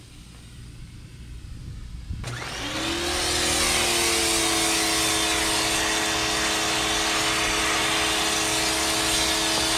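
Pressure washer starting about two seconds in, its motor quickly spinning up to speed and then running steadily, with the hiss of the spray from the wand and foam cannon.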